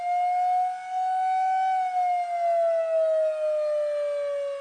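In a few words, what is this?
siren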